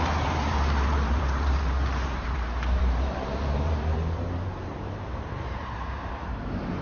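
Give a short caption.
A MINI Countryman's engine running as the car drives and accelerates.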